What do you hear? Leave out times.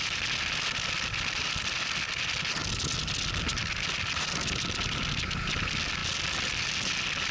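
Cruiser motorcycle under way: steady wind rush over the microphone with the engine's low rumble underneath.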